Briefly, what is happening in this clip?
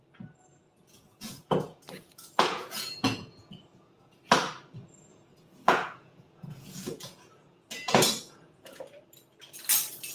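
Kitchen work with a knife and bowl while a green vegetable is cut up: a knife knocking on a cutting board and dishes clinking. It comes as about fifteen sharp, irregular knocks and clinks, some ringing briefly, over a faint steady hum.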